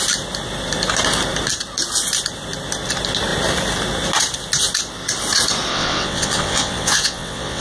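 Snap-off craft knife blade cutting paper along fine contours, making irregular small clicks and scratches as the tip pierces and drags through the sheet.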